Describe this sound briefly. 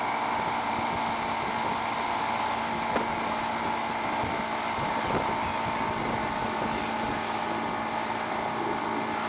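Motorboat engine opening up to tow an inflatable ring.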